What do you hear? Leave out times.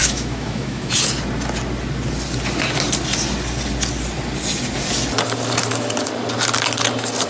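Plastic photocard sleeves and binder pocket pages crinkling and rustling as cards are handled, with many small clicks and taps.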